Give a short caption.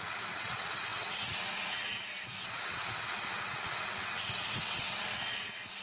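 Table saw running and crosscutting small hardwood strips into short segments on a crosscut sled.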